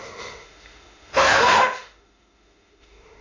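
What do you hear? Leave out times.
Pit bull puppy barking at a ball it is scared of.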